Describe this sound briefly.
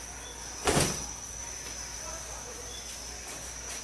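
Laundry being pulled off a clothesline and folded.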